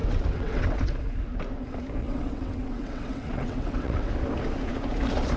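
Downhill mountain bike rolling fast over a dirt trail: wind rumble on the rider-mounted microphone, tyres on dirt and a constant scatter of clicks and rattles from the bike.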